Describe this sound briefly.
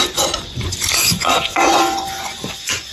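Stainless steel plates and bowls clinking and a ladle scraping against a black iron wok as chicken curry is served out, in scattered sharp knocks and scrapes.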